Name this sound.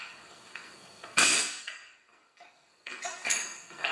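metal hardware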